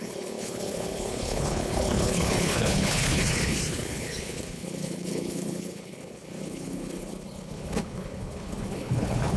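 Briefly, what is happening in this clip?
Motorcycles passing by one after another.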